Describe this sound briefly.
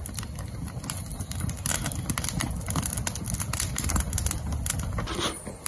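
Campfire of dry twigs and brushwood crackling, with irregular sharp pops over a low steady rumble.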